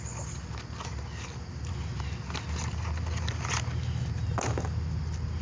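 A plastic dive-knife sheath and knife being handled, making a few light clicks and scrapes and then one sharp click near the end, over a low rumble.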